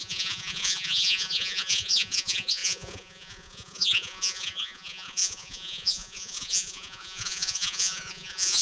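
Budgerigars chirping and chattering in quick, sharp, high calls, with a short lull about three seconds in.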